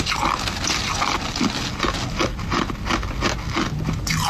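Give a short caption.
Hard crushed ice being bitten and chewed close to the microphone: dense, steady crunching with many sharp cracks.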